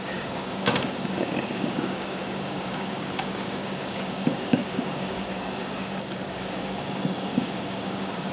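Plastic washing-machine agitator parts being pushed together by hand: a few scattered knocks and clicks, the sharpest about a second in and another at the end, over a steady low hum.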